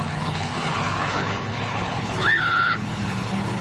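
Several stock cars racing around a paved oval track, their engines blending into a steady, loud drone heard from the grandstand. A short, high-pitched rising call from the crowd cuts through about two and a half seconds in.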